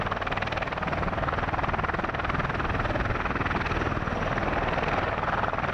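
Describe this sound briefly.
Bell Boeing V-22 Osprey tiltrotor running with its two Rolls-Royce T406 turboshaft engines and proprotors turning: a loud, steady turbine rush over a low rotor beat.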